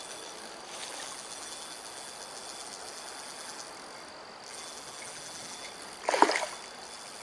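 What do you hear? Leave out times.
Steady hiss of running water at the bank.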